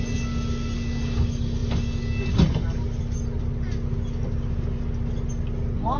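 Interior of a New Routemaster diesel-electric hybrid bus running: a steady low rumble with a constant hum, a faint high whine that stops about halfway through, and a single knock just before the middle.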